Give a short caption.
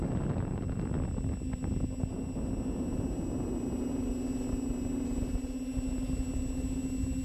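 Electric motors and propellers of a TBS Explorer Pro quadcopter whining steadily in flight as heard from its onboard GoPro, with a constant high-pitched whine above the motor hum.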